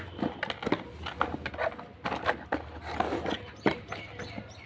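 Cherries and their stems being handled and packed into a cardboard box: a run of short, irregular clicks, taps and rustles, the loudest right at the start.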